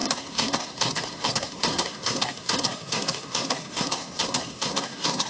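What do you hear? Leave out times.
Homemade soda-can steam engine running on a tealight candle: its small piston and wire crank tick in a quick, steady rhythm as the CD flywheel turns.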